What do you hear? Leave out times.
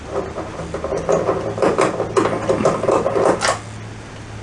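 Irregular clicks, taps and knocks of a screwdriver on the plastic casing of a flat-screen TV being taken apart.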